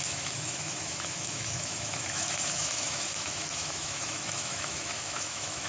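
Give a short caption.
Noodle-and-chicken pakoras deep-frying in hot oil in a kadai: a steady sizzling hiss with scattered crackles and pops.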